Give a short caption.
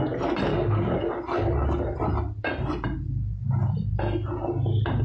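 Wooden spoon stirring creamy leafy greens in a metal cooking pot, with a scatter of knocks and scrapes as it hits the pot's sides. A steady low hum runs underneath.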